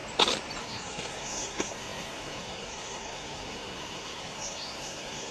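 Outdoor ambience: a steady hiss with small birds giving short high chirps, a few of them near the end, and a few footsteps on a gravel path, the loudest about half a second in.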